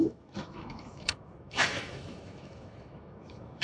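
A fishing cast: a swish of rod and line paying out about two seconds in, fading over a second, with two short clicks, the sharper one near the end.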